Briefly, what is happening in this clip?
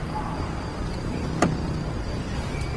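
A car running slowly: a low steady rumble of engine and road noise.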